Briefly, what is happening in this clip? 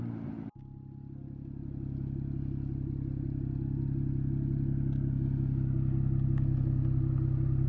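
BMW 335is's N54 twin-turbo straight-six pulling away.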